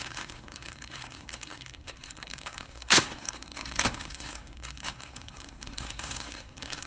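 Clear plastic garment bag crinkling and rustling as it is handled and pulled open, with one sharp, louder crackle about three seconds in and a smaller one a second later.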